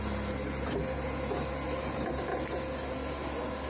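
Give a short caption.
Steady mechanical hum of distillation-plant machinery running, with scattered clicks and knocks.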